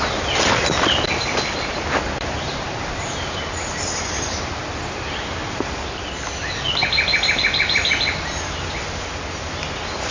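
A few footsteps crunching through leafy brush about a second in, then a quiet woodland background. A bird calls a quick run of about ten repeated notes around seven seconds in, with fainter chirps before it.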